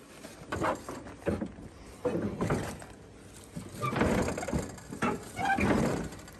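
Recoil pull-starter of a Predator 420 single-cylinder engine being yanked about half a dozen times at irregular intervals, each pull a short loud rasping whir, with the engine not catching and running.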